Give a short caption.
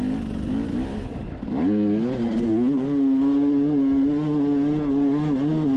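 Dirt bike engine revving up and down over rough ground.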